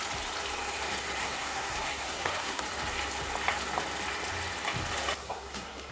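Onion paste frying in ghee in a kadhai: a steady sizzling hiss with a few faint clicks. The higher part of the hiss drops away about four and a half seconds in.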